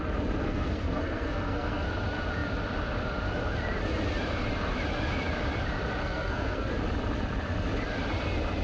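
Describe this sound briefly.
Quadcopter drone's motors and propellers whining steadily, over a constant low rumble.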